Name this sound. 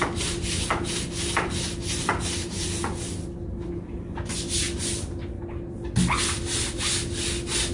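scrub brush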